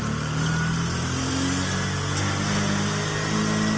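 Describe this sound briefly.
Small vehicle engine running while driving, likely a motor tricycle.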